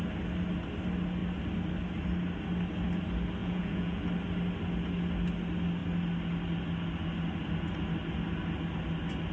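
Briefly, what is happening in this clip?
Steady cabin noise of a Boeing 737-800 taxiing, its CFM56-7B engines running at low taxi power.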